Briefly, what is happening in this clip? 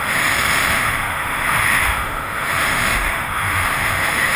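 Skis running through deep fresh powder snow with a steady rushing hiss.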